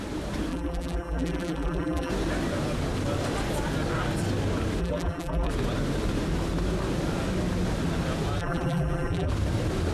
Pl. des Terreaux, Lyon, France - Place des Terreaux
Lace des Terreaux la fontaine les passants...
30 September, 13:10